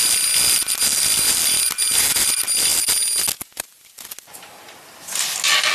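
Electric sewing machine running slowly while top-stitching a fabric wallet, with a steady high-pitched whine. It stops about three seconds in, and near the end there is light handling noise.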